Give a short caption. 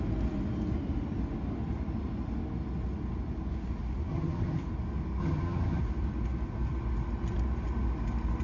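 Cabin noise of a Boeing 737 MAX 9 rolling on the ground after landing: a steady low rumble from the wheels and airframe, with the CFM LEAP-1B engines running at idle.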